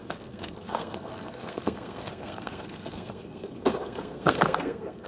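Clear plastic and tissue wrapping crinkling as hands handle a boxed model locomotive, with cardboard pieces being lifted out of the box. The handling is soft at first, with a louder stretch of rustling and knocks about four seconds in.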